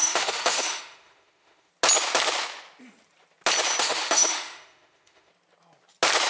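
Pistol-caliber carbine fired at steel targets in quick strings of two to four shots, one string about every two seconds. Each string is followed by a fading echo, with a faint ring of struck steel after the first strings.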